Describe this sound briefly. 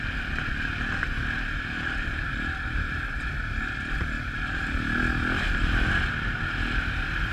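KTM dirt bike engine running steadily as the bike rides along a gravel track, with wind rumble on the handlebar-mounted action camera.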